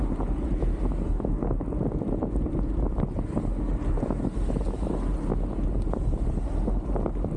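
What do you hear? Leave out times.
Steady wind rushing over the microphone of a camera on a moving bicycle, with tyre noise and small knocks from the rough road surface.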